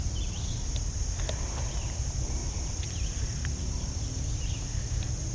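Steady high-pitched drone of insects in summer vegetation, with a constant low rumble underneath and a few faint clicks and short chirps scattered through.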